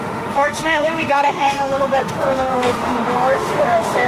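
Road traffic passing as a steady rushing noise, with people's voices talking over it from about half a second in.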